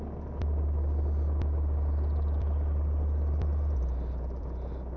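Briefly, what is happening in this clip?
Ambient noise soundtrack.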